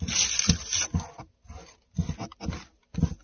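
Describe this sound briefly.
Paper crinkling and rustling in irregular bursts as a frame covered in crumpled paper is handled and turned.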